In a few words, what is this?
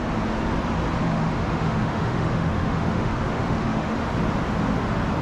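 hum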